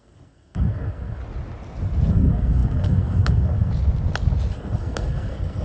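Skateboard wheels rolling over outdoor paving, a low rumble that starts under a second in and grows louder about two seconds in. From about three seconds in, sharp clicks come closer and closer together: a golf ball bouncing on the ground.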